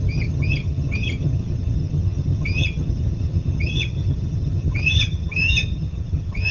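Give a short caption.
An osprey calling off the nest.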